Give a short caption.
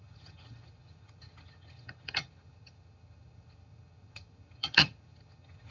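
Scattered light clicks and taps of hands handling small foam craft pieces.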